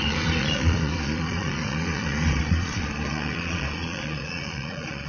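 Diesel engines of heavily laden cargo trucks running at low revs, a steady low rumble that slowly fades.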